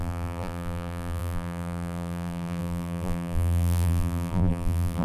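Steady low hum of a parked car running, heard from inside the cabin, with two sharp knocks near the end.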